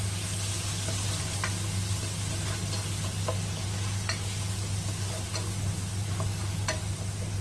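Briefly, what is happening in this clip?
Sliced onions and onion paste frying in hot oil in a pot, sizzling steadily while a spatula stirs and scrapes through them, with scattered sharp clicks. A steady low hum runs underneath.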